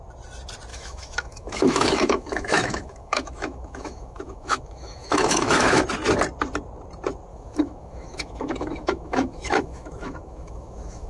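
Hard 3D-printed plastic Scar Pup body parts clacking and knocking as they are handled, fitted together and set down on wooden deck boards. Scattered clicks and knocks, busiest about one and a half seconds in and again around five and a half seconds in.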